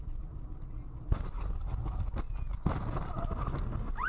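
Car collision heard from inside the cabin of the dashcam car: steady engine and road rumble, then a sudden loud impact about 1.1 s in, followed by a few more knocks and rattles. A short high-pitched cry rises and falls near the end.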